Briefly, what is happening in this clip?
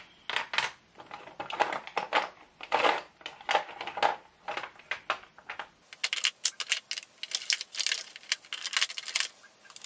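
Plastic lip gloss tubes and lipsticks clicking and clattering against each other and against a clear acrylic organizer as they are picked out and moved around, a rapid, irregular run of small knocks.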